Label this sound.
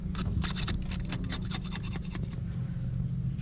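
knife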